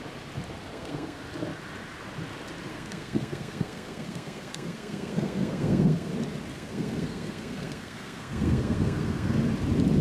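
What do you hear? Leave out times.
Thunder rumbling during a rainstorm over a steady hiss of rain.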